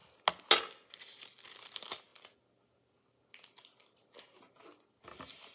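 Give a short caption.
Clear packing tape and paper being handled: crinkling and tearing in short irregular bursts.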